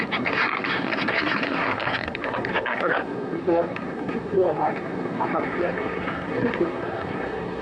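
Crunching and crackling of footsteps on gravel close to a ground-level microphone for about three seconds, then faint distant voices.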